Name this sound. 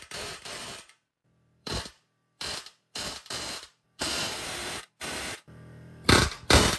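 air hammer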